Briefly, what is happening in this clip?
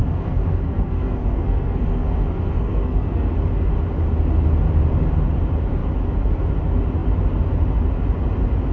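Steady road noise of a car being driven: an unbroken low rumble of tyres and engine.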